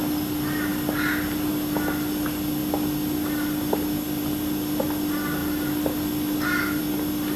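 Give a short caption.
A man taking a long drink of beer from a glass mug.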